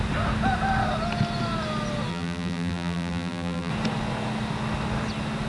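A rooster crows once, a drawn-out call that holds and then falls in pitch at the end, over a steady low hum.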